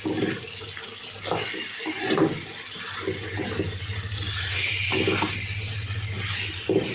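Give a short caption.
A metal spatula stirs jengkol (dogfruit) in sambal in a wok, scraping and knocking against the pan again and again while the food sizzles.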